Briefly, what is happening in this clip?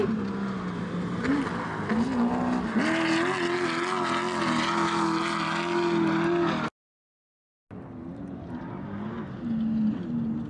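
Off-road desert race vehicles driving past under hard throttle, the engine pitch repeatedly rising and falling as they rev, shift and lift.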